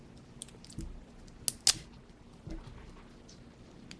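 A few sharp plastic clicks and snaps as the screw cap of a Dunkin' iced coffee bottle is twisted open, the two loudest close together a little under two seconds in.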